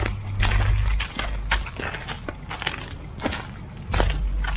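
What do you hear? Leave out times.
Footsteps on a grit path.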